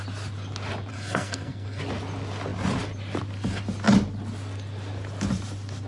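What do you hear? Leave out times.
Cardboard packaging being handled: a printed cardboard sleeve scraping and rustling as it is worked off a plastic case inside a box, with a few sharp knocks.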